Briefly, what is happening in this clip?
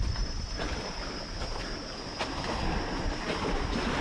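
A steady, high-pitched drone of insects, such as crickets or cicadas, runs throughout. Beneath it a soft rushing noise swells and fades, and a few light footsteps fall on leaf litter and sand.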